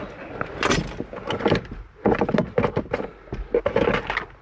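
A hand rummaging through the open dashboard glovebox shelf of a Land Rover, giving an irregular run of plastic clicks, knocks and rattles as the things in it are shifted about.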